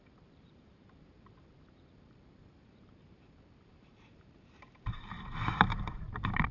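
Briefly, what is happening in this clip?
Steady airflow rushing over a GoPro camera mounted on a gliding ParkZone Radian RC plane.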